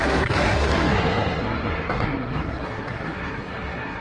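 A bomb blast from an airstrike goes off suddenly: a loud bang, then a long rolling rumble that slowly fades. A few sharp cracks come about two seconds in.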